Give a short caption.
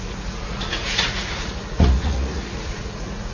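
Fish sauce poured from a bottle into a pan of simmering coconut soup, over the steady bubbling of the soup, with a low hum underneath.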